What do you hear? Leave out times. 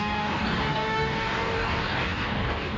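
Dirt-track race car's engine heard from inside the cockpit at speed.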